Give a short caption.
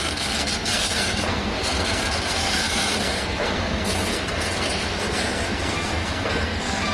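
Covered freight wagons of a passing freight train rolling by steadily, wheels clacking over rail joints, with brief wheel squeals a few times.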